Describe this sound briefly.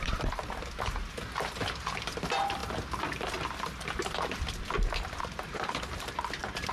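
Irregular taps of raindrops dripping onto a corrugated sheet roof overhead during light rain.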